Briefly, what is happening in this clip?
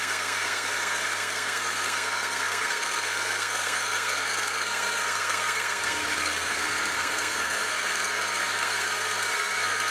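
Milling machine running a carbide end mill through a metal block, milling it down to a scribed line.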